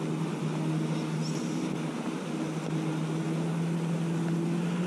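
A boat motor running with a steady low hum, with a few light taps.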